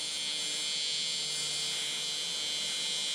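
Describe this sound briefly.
TIG welding arc on aluminum sheet.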